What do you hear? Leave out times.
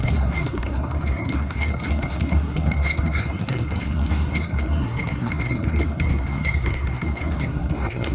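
Shih Tzu puppy eating from a ceramic bowl: many quick, light clinks and ticks against the bowl.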